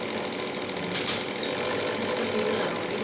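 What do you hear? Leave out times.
A steady mechanical hum, like a small motor running continuously.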